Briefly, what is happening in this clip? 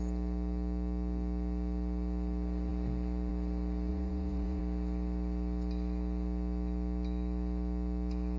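Steady electrical mains hum with a stack of evenly spaced overtones running through the audio feed, with a couple of faint knocks.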